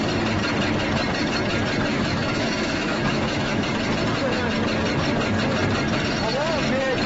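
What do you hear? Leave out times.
Ninja suspended roller coaster car running along its track: a loud, steady rumble of track and wind noise on the camcorder microphone.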